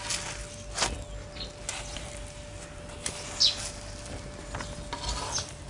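A few light clicks and scrapes of a metal spatula on an iron tawa as a paratha is turned and pressed, over a faint hiss. A short high chirp sounds about two-thirds of the way through.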